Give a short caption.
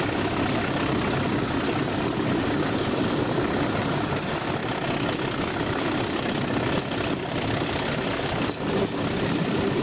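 Class 37 diesel locomotive 97301's English Electric V12 engine working hard as it pulls its train away, heard from a carriage window a few coaches back.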